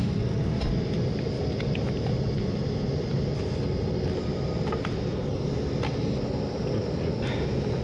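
Motorcycle riding noise: a steady low rumble with a few sharp ticks scattered through it.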